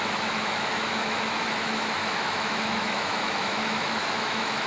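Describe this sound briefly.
Spinning frames in a spinning mill running, with rows of spindles turning yarn bobbins: a loud, unbroken machine din with a steady low hum and a faint high whine.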